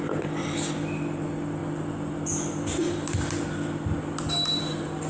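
Low steady hum of a Deka ceiling fan running, with scattered light clicks from remote-control buttons being pressed and the camera being handled. A brief high beep comes about four and a half seconds in.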